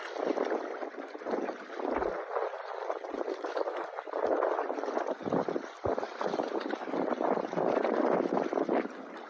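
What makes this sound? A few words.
water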